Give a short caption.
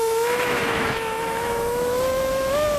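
FPV quadcopter's brushless motors whining, picked up by the onboard camera, the pitch rising and falling constantly as the throttle changes.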